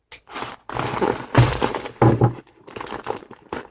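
Plastic insulated shipping mailer being torn open and crumpled by hand: a run of irregular crinkling rustles and rips, loudest about one and a half seconds in.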